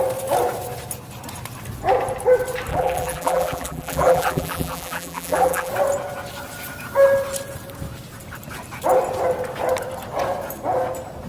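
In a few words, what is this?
dog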